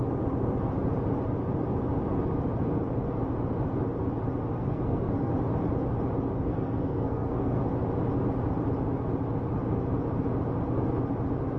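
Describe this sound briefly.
Diesel shunting locomotive's engine idling steadily close by, a constant, even running note with no change in speed.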